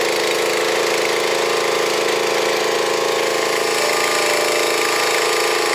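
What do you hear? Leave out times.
Honda GX160 single-cylinder four-stroke engine on a Timberwolf TW-P1 log splitter, running at a steady speed to drive the hydraulic pump.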